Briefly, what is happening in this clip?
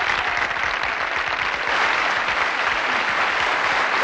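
Audience applauding steadily, a dense clapping.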